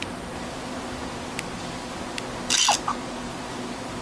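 Camera shutter sound of a Microsoft Kin One phone as a photo is taken, one short burst about three-quarters of the way in. A few faint clicks come before it, over a steady low hum.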